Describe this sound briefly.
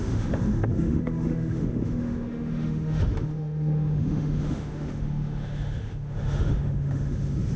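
A steady engine drone, low and humming, that shifts pitch a little now and then.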